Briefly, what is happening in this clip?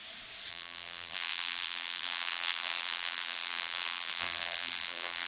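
Vegetables frying in hot oil in a cast iron skillet: a steady high sizzle, with light clicks and taps as the pieces are moved. The first stretch is mostly scattered clicks.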